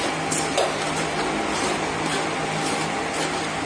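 A spoon stirring and scraping dry flour in a steel sieve, soft rustling scrapes with a few light strokes against the metal, over a faint steady hum.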